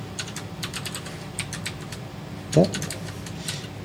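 Typing on a computer keyboard: a quick, irregular run of faint keystrokes.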